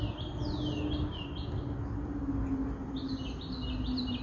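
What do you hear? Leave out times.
Birds chirping outdoors in repeated short high-pitched phrases over steady background noise.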